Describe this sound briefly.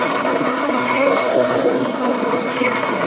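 Mechanical power press running steadily, its motor and flywheel turning without striking, while a steel spade blank is set on the bed.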